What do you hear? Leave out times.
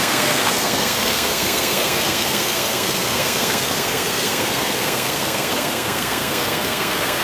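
Water rushing over rocks in a fast-flowing stream.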